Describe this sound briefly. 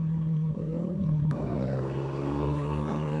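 Kawasaki Z125 Pro's single-cylinder engine through its aftermarket exhaust, heard from the rider's seat while riding. Its pitch rises and drops back again and again as it pulls and shifts up.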